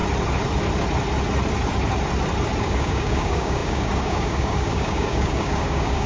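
Heavy diesel truck engine running steadily at idle, with a low throb underneath.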